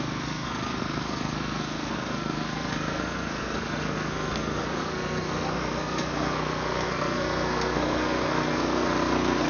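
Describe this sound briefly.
Small petrol engine of a hand-pushed road-marking machine running steadily.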